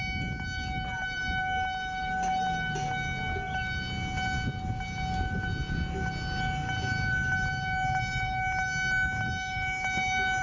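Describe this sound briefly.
Level-crossing alarm of the Nippon Signal type sounding as one steady, loud high tone throughout, the warning that the barriers are down for an approaching train. A low rumble runs underneath.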